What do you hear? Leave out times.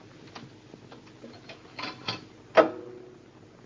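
Clicks and two louder clunks from the mechanism of a coin-operated voice-recording booth being set going.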